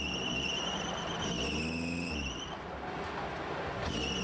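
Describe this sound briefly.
Suzuki off-road 4x4's engine revving up and down repeatedly under load on a rocky climb.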